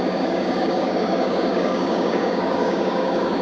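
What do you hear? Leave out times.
Lionel O-gauge model train running past on three-rail track: a steady rolling and motor noise that carries on after the last passenger car has cleared.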